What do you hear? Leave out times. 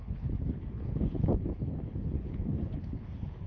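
Wind buffeting the microphone.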